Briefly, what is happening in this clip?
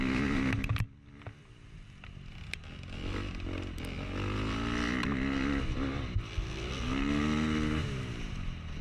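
Dirt bike engine heard from on board, revving up and falling back again and again as the rider works through the gears.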